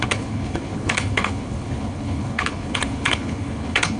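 Keys of a plastic desktop calculator being pressed: about ten short, sharp clicks at an uneven pace, some in quick pairs, as figures are keyed in.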